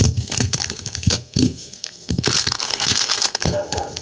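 White-plastic stickered 3x3 Rubik's cube turned fast by hand, its layers clacking in rapid runs of clicks with a short lull about halfway. It is being twisted hard to see whether its pieces pop out.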